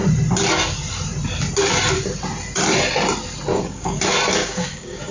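Wire spider skimmer knocking and scraping against the side of a wok about once a second as gulab jamun dough balls are turned in hot oil, over a faint sizzle of the frying oil.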